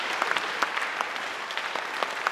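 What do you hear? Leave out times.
Audience applause.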